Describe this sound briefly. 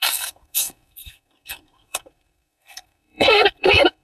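Close-miked eating sounds of a person biting, chewing and sucking at crab legs and shrimp from a seafood boil, in scattered short bursts and clicks.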